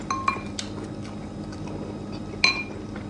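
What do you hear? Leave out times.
Metal fork clinking against a glass bowl of noodle soup while stirring and lifting noodles.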